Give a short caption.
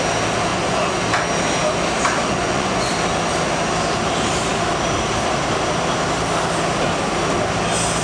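R68 New York City subway car running through a tunnel at steady speed, heard from inside the car: a loud, steady rumble of wheels on rail with a constant hum and occasional light clicks.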